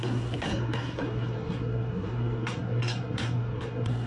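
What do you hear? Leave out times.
Metal spatulas scraping and tapping on a steel ice-cream cold plate as rolled ice cream is pushed up into rolls and the frozen residue is scraped off. The scrapes and clicks come in irregular clusters over a steady low hum.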